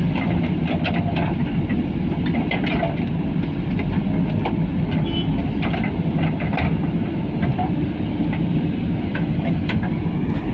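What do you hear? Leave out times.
Two JCB backhoe loaders' diesel engines running steadily under load as their backhoe buckets dig out and lever up a tree stump, with frequent sharp knocks and clanks from the buckets and arms working against the stump and earth.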